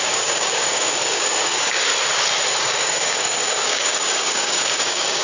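Steady forest ambience: an even hiss with a thin, steady high-pitched insect drone, and a few faint ticks about two and four seconds in.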